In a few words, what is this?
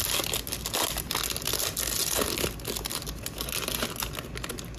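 foil wrapper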